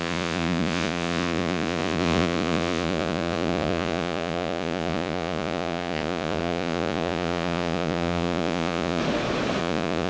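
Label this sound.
ocean waves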